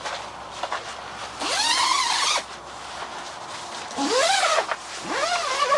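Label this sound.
zipper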